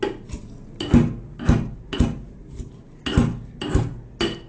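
Metal pestle pounding in a small steel mortar, crushing boiled dried red chillies: sharp metallic clinks about twice a second at an uneven pace, each with a brief ring.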